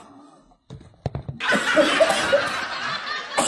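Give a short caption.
Men laughing hard in short bursts.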